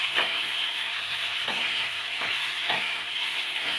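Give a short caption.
Minced soya frying in oil in a non-stick pan, sizzling steadily while a wooden spatula stirs it.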